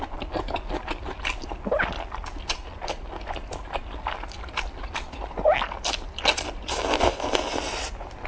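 Close-up slurping and chewing of thick stir-fried rice noodles: a steady run of short wet mouth clicks and smacks, with a longer slurp about seven seconds in.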